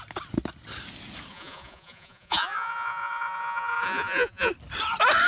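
Handling and rustling noise at first. About two and a half seconds in, a person's voice cries out and holds one long, loud, steady note for about a second and a half, then yells with rising and falling pitch near the end.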